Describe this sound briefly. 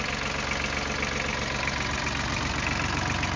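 Yanmar Ke-4 compact tractor's diesel engine idling steadily, heard close up in the open engine bay.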